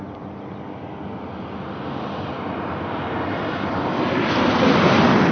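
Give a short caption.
Two wingsuit flybys in quick succession. Each is a rushing whoosh of air over the suit that swells steadily and cuts off sharply as the pilot passes.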